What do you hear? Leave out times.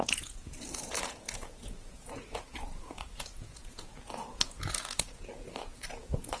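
A person biting and chewing a corn cheese financier, a small butter cake, picked up close by a clip-on microphone: many small clicks of chewing.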